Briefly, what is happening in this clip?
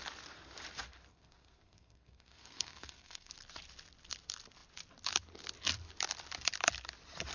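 Fixed-blade knife working dry, weathered wood: sharp cracks and tearing scrapes as the blade pries and splits the log.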